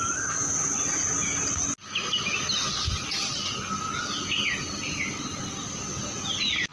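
Early-morning outdoor ambience: birds giving short chirps, mostly in the second half, over a steady high-pitched insect drone. The sound cuts out briefly twice.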